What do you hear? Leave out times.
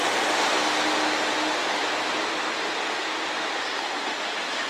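JR West KiYa 141 diesel track-inspection railcar set running through the station.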